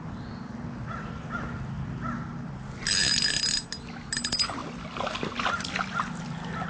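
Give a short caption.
Spinning reel and line during a cast and retrieve with ultralight tackle: several short metallic whirring bursts.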